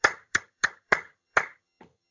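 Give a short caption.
Hand claps tapping out a written rhythm in 3/4 time, mixing quarters, eighths, triplets and sixteenths, with a few short gaps for rests, over a steady bass drum beat marking the pulse.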